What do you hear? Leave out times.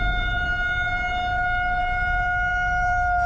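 A siren holds one steady tone.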